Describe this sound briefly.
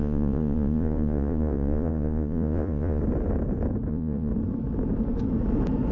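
Steady wind and road noise on a road bike's onboard camera at about 20–25 mph: air rushing over the microphone and tyres running on asphalt.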